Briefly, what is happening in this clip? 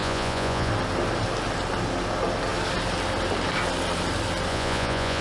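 Red amaranth greens (lal shak) sizzling steadily in oil in a nonstick wok as they are stir-fried with a wooden spatula.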